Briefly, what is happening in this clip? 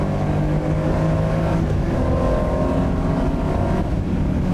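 Porsche 911 SC's air-cooled flat-six racing engine under full load, heard from inside the cabin: the engine note climbs with the revs and drops back at each gear change, several times over.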